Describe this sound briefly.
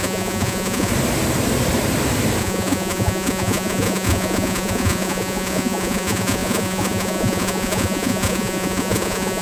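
The steady, loud rush of water pouring over the cascades of Iguazu Falls.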